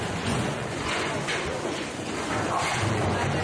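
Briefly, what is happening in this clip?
Bowling alley din: bowling balls rumbling down the lanes and pins being struck, with scattered knocks over a steady murmur of voices.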